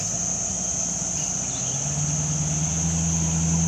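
Land Rover Discovery's engine running at low revs as the 4x4 crawls forward, its note stepping up a little about two seconds in. A steady high insect drone sits over it.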